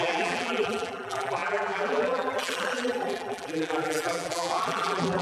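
Several people talking in an echoing hall, with a few sharp knocks, the loudest about two and a half seconds in.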